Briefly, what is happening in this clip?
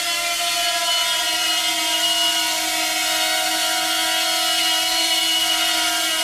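Eachine H8 Mini micro quadcopter's four small brushed motors and propellers whining steadily in flight, the pitch wavering slightly.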